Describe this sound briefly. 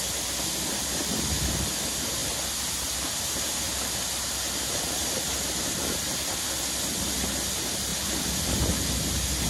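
Wind blowing across an open field: a steady hiss.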